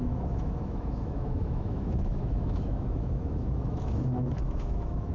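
Car travelling at highway speed, with steady road and engine noise heard from inside the cabin. A short low tone sounds at the start and again about four seconds in, and a few faint clicks come near the end.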